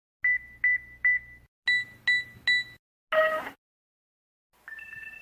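Mobile phone low-battery alerts. First an LG GS102 sounds six short high beeps in two groups of three, then a brief, louder multi-note tone. Near the end a Verizon LG phone's battery-low tone plays: one held beep on two notes at once.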